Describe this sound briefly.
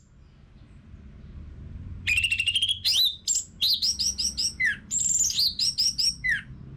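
Orange-headed thrush singing in five bursts of rapid, trilled and slurred whistled phrases separated by short pauses, over a steady low background hum.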